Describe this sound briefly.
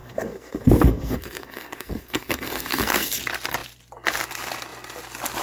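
Priority Mail envelopes being crumpled, folded and rustled as they are stuffed into a cardboard shipping box as packing material.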